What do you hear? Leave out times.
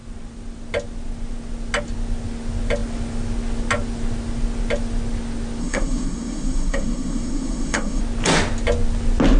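Clock ticking steadily over a low, steady hum.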